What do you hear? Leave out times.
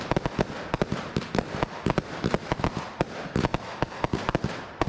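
Consumer aerial firework cakes firing in a dense barrage.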